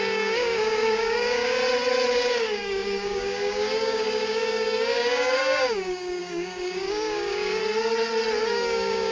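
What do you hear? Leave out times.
FPV quadcopter's motors and propellers whining in flight.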